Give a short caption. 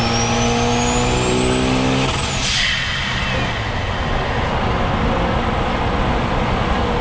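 Mazda RX-7's turbocharged two-rotor 13B rotary engine accelerating hard through the gears, its pitch climbing and dropping at each shift. The big Borg Warner EFR 9180 turbo's whistle rises sharply during each of several pulls, and a short rush of noise comes at four of the gear changes.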